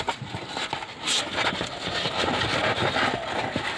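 Cardboard box being handled and its end flap pulled open, giving scratchy rustling with many small irregular clicks.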